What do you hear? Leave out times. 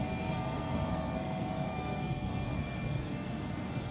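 Steady machinery drone with several thin whining tones over a rumble.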